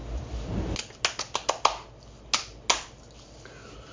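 Towel rubbing over the face, then bare hands slapping a freshly shaved scalp: five quick sharp pats about a second in, then two more.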